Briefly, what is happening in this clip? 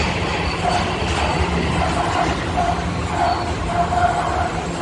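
Tokyo Metro Marunouchi Line subway train pulling into the platform and braking to a stop, its running noise carrying a steady hum.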